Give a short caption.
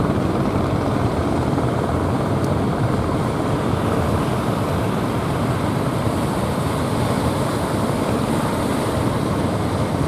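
Surf washing onto the beach with the steady drone of outrigger fishing boats' engines coming in toward shore.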